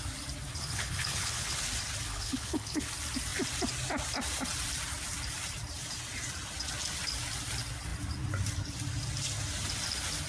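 Garden hose spraying water across a lawn, with insects chirping steadily. About two seconds in comes a quick run of a dozen or so short, high yips from a small dog chasing the spray.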